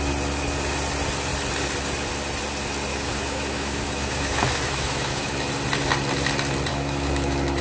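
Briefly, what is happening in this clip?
Dyson Ball Multifloor upright vacuum running steadily on carpet, sucking up rice, candy and rhinestones, with scattered clicks and rattles as the hard bits are pulled through the head.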